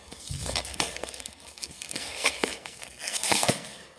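Packaging crinkling and rustling with many short crackles and clicks as hands handle and open a small printed cardboard box.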